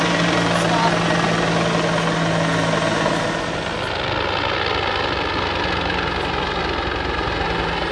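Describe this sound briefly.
Helicopter flying overhead.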